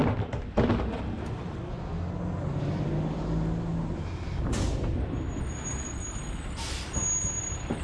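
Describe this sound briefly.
Garbage truck running.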